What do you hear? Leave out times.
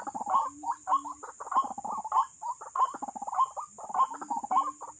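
White-breasted waterhens calling.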